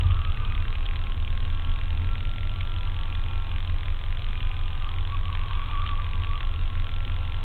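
Nissan Silvia S13 engine idling while the car creeps forward and waits in the staging line, a low, even rumble.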